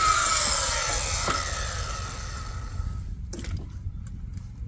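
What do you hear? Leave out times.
Circular saw blade spinning down after a cut through wood.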